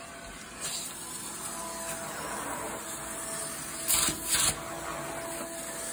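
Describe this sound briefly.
Carpet extraction cleaner running: the steady rush of its vacuum suction and spray through a floor wand drawn over carpet along a baseboard. A few sharp knocks break in.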